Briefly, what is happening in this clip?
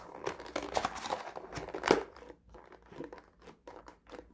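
Thin clear plastic lid fitted onto a black plastic ready-meal tray. A few light taps come first.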